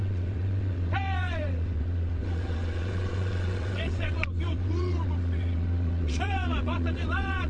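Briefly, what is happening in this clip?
Car engine heard from inside the cabin, running at a steady drone while cruising.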